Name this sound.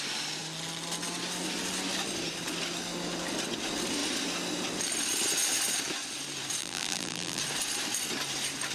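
roller slide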